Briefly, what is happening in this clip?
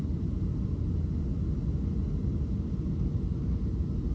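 Boeing 737-500 cabin noise on the descent to landing: a steady low rumble of its CFM56-3 jet engines and the airflow, with a thin steady tone running through it.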